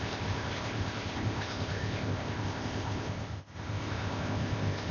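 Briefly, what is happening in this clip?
Potato curry simmering and sizzling in a wok, over a steady low hum, with a few light knocks of a spatula against the pan.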